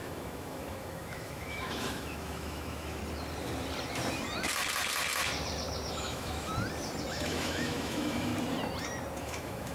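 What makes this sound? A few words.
camera shutter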